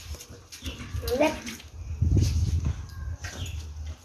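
A pitbull-type dog close to the microphone making a low, rough sound for about a second, just past the middle, while competing for pieces of chicken.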